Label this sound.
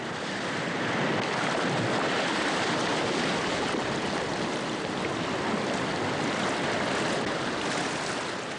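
ocean water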